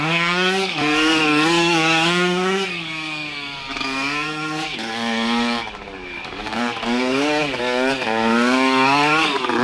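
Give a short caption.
1983 Honda CR50's 50cc two-stroke engine revving up and easing off over and over as the bike is ridden, its pitch climbing and dropping in repeated waves. It grows louder and fainter several times.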